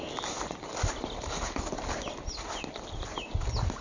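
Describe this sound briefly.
Footsteps of a person walking across a grassy yard: soft, irregular thuds with a few louder knocks.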